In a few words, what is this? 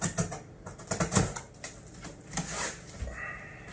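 cardboard box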